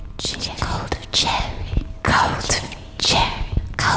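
A woman whispering softly in a few short, breathy phrases with brief pauses between them.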